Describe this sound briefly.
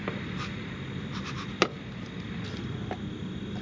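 Plastic bag rustling and light scraping as rice is tipped into a small stainless steel pot.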